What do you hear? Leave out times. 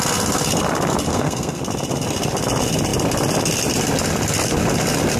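Steady rushing and rumbling of wind and motion on a phone microphone held against a jacket during a fast downhill ride.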